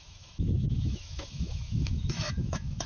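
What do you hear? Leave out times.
Pork ribs sizzling over charcoal on a small wire grill, a steady hiss.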